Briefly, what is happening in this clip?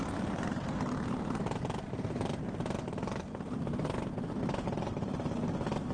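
Mini bikes' small single-cylinder engines running as the group rides, heard up close from a helmet-mounted camera on one of the bikes. The engine note rises and falls under a dense rush of noise.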